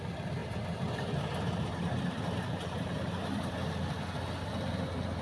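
Rice combine harvester running steadily as it drives through and cuts a field of ripe rice: a loud, even engine drone. It breaks off sharply at the very end.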